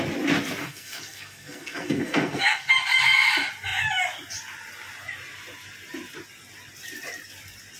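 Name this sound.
rooster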